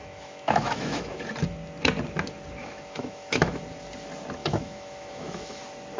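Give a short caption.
Clicks, knocks and clatter of a screwdriver and of the plastic and metal parts of a Toshiba RT-SX26 radio-cassette player being taken apart, over a steady hum.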